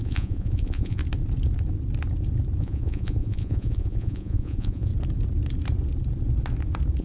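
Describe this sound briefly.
Wood fire burning in a fireplace: a steady low rumble of flames under constant small crackles.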